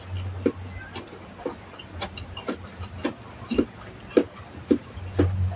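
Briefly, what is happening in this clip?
A person chewing a mouthful of food up close.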